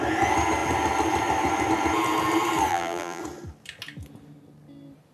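KitchenAid stand mixer whipping cream with raspberry powder toward stiff peaks: a steady whirring that rises in pitch about half a second in as it speeds up, then winds down and stops about three seconds in. A few light clicks follow.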